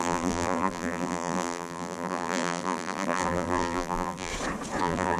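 Close, irregular scuffing and rustling of a climber's hands, sleeves and nylon webbing sling against granite rock, with a few sharper scrapes.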